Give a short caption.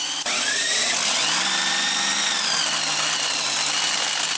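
Supercharged V8 engine of a fuel altered drag car firing up on a squirt of priming fuel.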